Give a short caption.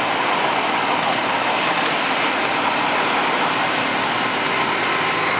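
Miniature 7¼ inch gauge GP40-outline diesel locomotive running steadily along the line, a steady low engine hum over a constant rushing noise of the moving train.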